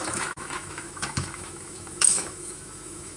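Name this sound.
water pouring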